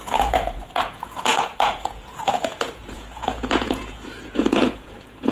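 A lightly wetted, thick terracotta clay bowl being crunched and chewed in the mouth: a run of sharp crunches, roughly two a second.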